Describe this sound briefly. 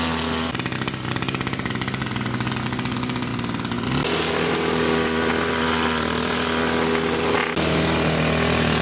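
A small engine-driven machine running steadily, like a power tool.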